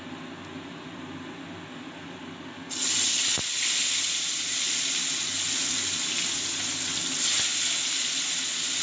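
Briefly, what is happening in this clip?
Whole parshe (gold-spot mullet) fish frying in hot mustard oil in a steel wok.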